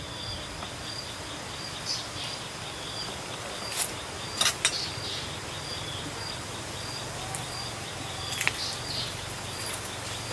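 Outdoor nature ambience: a steady high insect trill, with a few short bird chirps breaking in now and then.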